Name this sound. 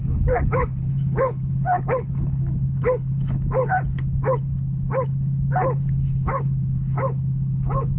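dog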